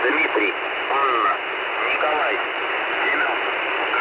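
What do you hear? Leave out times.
Shortwave receiver static from the Russian military station 'The Squeaky Wheel' (Al'fa-45) on 5473 kHz, with a weak voice reading out a message of number groups and a code word barely above the hiss.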